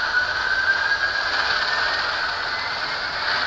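HO scale Alco S4 model diesel locomotive running along the track, its small motor and gears whirring, with a thin whine that rises slowly in pitch as it picks up speed.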